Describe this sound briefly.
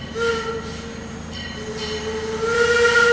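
Steam locomotive whistle on a 2-6-0 excursion engine blowing a long blast, a short one.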